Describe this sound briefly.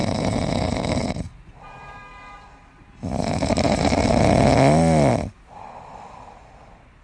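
Loud snoring.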